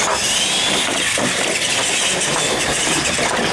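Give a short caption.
Radio-controlled monster truck running across asphalt with its motor whining, the pitch gliding up and down, along with tyre noise and knocks as it takes a wooden jump ramp.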